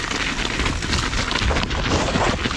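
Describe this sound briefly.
Mountain bike rolling over rough, rocky trail: a continuous crunching, rattling tyre-and-frame noise with a heavy low rumble of wind on the microphone, broken by sharp knocks as the wheels hit rocks.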